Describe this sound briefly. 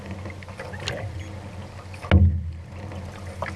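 Water sounds of an outrigger canoe being paddled, with faint splashes of paddle strokes over a steady low hum.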